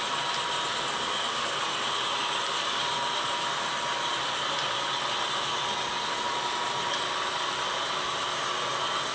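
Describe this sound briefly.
HO scale model freight cars rolling steadily along the track: a continuous rushing noise of small metal wheels on rail, with a faint high steady hum.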